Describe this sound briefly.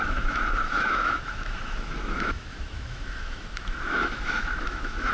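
Board edges sliding and scraping over groomed snow under the rider carrying the camera.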